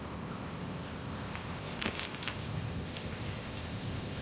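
Small bell on a dangling string cat toy jingling in a quick flurry about two seconds in as the toy swings, over a steady high-pitched tone.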